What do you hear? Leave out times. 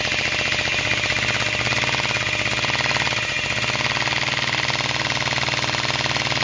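Lego single-cylinder overhead-valve vacuum engine running on suction, a rapid, even chugging beat like a small motor. Its speed dips and recovers a few times, over a steady hiss of rushing air.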